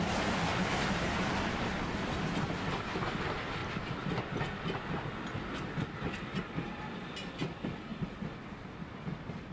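Railway passenger coaches rolling past, their wheels clicking over the rail joints over a steady rumble. The sound fades as the last coach goes by.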